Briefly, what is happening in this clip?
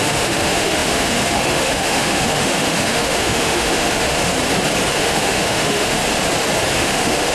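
Water spilling over a small stone weir and splashing into the pool below: a steady, even rush of falling water.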